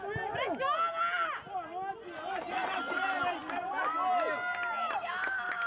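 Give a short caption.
Several voices talking and calling out at once, with no single clear speaker.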